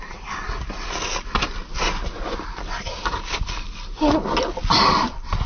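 Hard breathing and effort sounds of a person squeezing and climbing through a narrow sandstone slot, with small scuffs against the rock. A loud breathy burst comes about four and a half seconds in.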